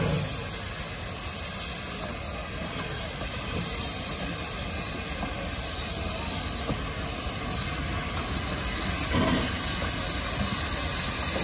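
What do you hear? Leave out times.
Steam hissing steadily from two Victorian-era steam locomotives.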